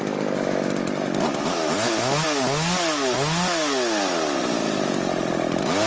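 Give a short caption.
Norwegian Jobu LP6BV two-stroke chainsaw, with a new chain on a 15-inch Windsor bar, idling and revved in several short throttle bursts, the pitch rising and falling each time. Its carburettor is adjusted to run on Stihl eco (alkylate) fuel.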